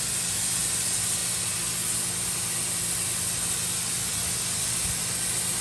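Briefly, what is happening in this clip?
Pressure washer jet spraying steadily onto a carpeted floor mat, a constant hiss of water, with the machine's steady low hum running underneath.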